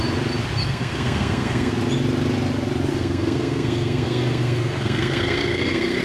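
Motorbike engine running close by in busy street traffic, steady throughout. A steady high-pitched tone joins it for the last couple of seconds.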